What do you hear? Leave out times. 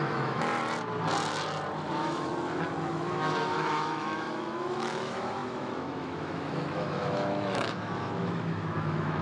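A pack of GT4-class race cars accelerating past on a race restart, several engines overlapping with pitch rising and falling as each car goes by.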